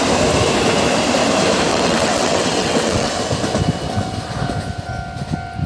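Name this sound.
train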